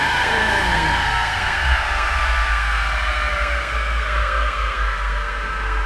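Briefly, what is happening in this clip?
Toyota 2GR-FE V6 engine on a chassis dyno: a few short revs that rise and fall.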